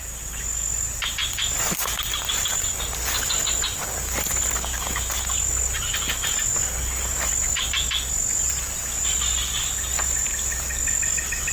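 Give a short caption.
Steady high-pitched insect chorus, one unbroken shrill note with a fine pulse in it, with a few sharp clicks and rustles over it.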